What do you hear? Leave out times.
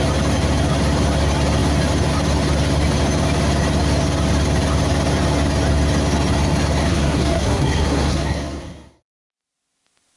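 Cessna 172S's four-cylinder Lycoming engine and propeller droning steadily in cruise, heard from inside the cabin.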